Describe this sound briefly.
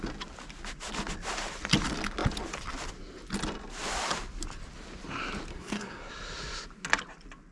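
A hooked Israeli carp splashing at the water's surface as it is played in and scooped into a landing net, with sloshing and dripping water.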